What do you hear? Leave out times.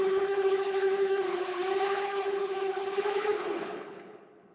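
Small quadcopter's electric motors and propellers buzzing at a steady pitch with a thin high whine, the pitch wavering as it settles.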